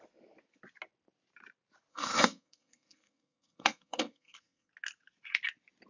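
Corrugated cardboard being torn and handled by hand: a longer rip about one and a half seconds in, then several short crunching rustles.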